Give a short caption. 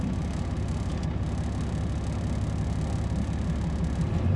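On board an MCI D4500CL coach with a Caterpillar C13 ACERT diesel and an Allison B500R automatic: the engine runs loudly under load.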